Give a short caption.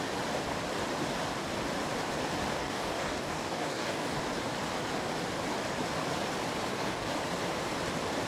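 Fast mountain river running over stones: a steady, even rush of water.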